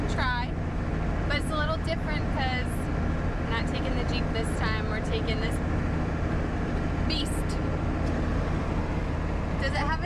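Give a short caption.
Cummins diesel engine of a square-body GMC crew-cab pickup running steadily at highway speed, a constant low drone with road noise, heard inside the cab.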